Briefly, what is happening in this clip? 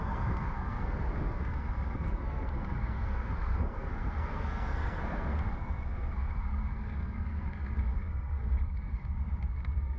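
Bicycle riding noise picked up by a bike-mounted microphone in a furry windshield: a steady low rumble of wind and tyres on the road.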